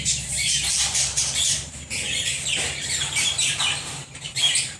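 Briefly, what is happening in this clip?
A puppy tugging, shaking and dragging a padded fabric dog bed across a concrete floor: rapid rustling of the fabric and scraping on the floor, in quick irregular bursts.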